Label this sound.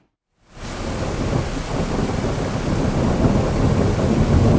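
rocket launch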